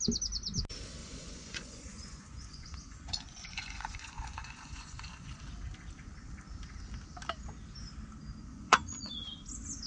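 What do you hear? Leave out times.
Birds chirping throughout.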